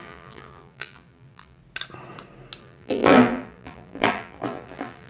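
Small plastic clicks and rustles of a USB wall charger and its cable being handled and set down on a table, with two louder knocks a little past the middle.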